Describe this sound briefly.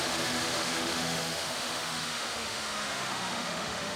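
ATR 72 turboprop engine and propeller winding down.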